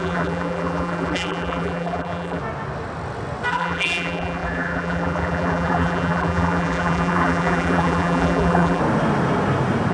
LA BAIGNOIRE DES AGITÉS/Klaxon meeting - LA BAIGNOIRE DES AGITÉS/Klaxon meeting Bab Al Faraj Aleppo, Syrie
Aleppo, Syria